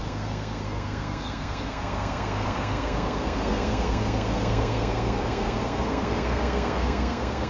糯米橋, Guanxi Township, Hsinchu County - On the old bridge
On the old bridge, traffic sound, Bird call, The sound of the construction percussion, ambulance
Zoom H2n MS+XY